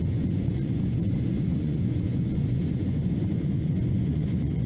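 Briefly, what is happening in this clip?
Jet airliner in flight, heard from inside the passenger cabin: a loud, steady rumble of engine and airflow noise, with a faint high whine above it.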